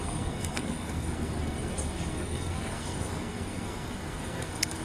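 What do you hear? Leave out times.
City bus engine running with road and tyre noise, heard from inside the passenger cabin while driving: a steady low hum under an even rumble, with a thin high whine through most of it and a few short sharp rattles.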